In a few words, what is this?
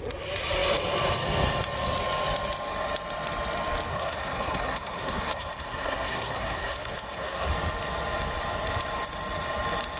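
electric blower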